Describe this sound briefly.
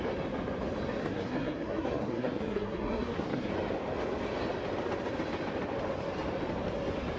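Mixed freight train cars (tank cars, covered hoppers and boxcars) rolling past close by: a loud, steady rumble and rattle of steel wheels on rail, with repeated clicks as the wheels cross rail joints.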